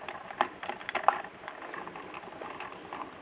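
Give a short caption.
Scattered light plastic clicks and taps as a Zip Zaps micro RC truck is pressed onto the charging dock of its remote controller.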